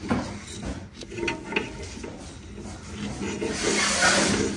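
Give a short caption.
A thin wire scraping and clicking inside a gas furnace burner, fishing out a cobweb that clogged it. The technician blames that clog for the burner's high carbon monoxide. The scraping is irregular.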